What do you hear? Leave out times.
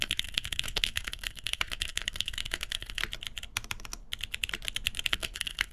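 Continuous fast typing on a Geonworks F2-84 mechanical keyboard with lubed Durock Lilac tactile switches, a full aluminum plate and GMK Red Devils doubleshot ABS keycaps: a dense stream of keystroke clacks with a few brief pauses.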